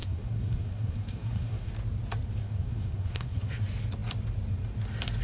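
Sparse faint clicks and taps, about one a second, as foam adhesive dimensionals are peeled off their backing sheet and pressed onto the back of a cardstock panel, over a low steady hum.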